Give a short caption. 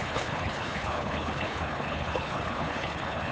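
A spaniel splashing into a pond and swimming.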